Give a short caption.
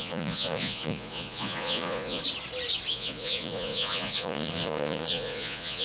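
Small birds chirping and singing in a dense chorus of rapid short high chirps.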